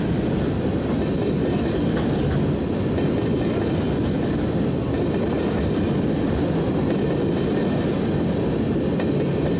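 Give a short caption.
Covered hopper cars of a freight train rolling past at speed: a loud, steady rumble with occasional clicks and knocks from the wheels and couplers.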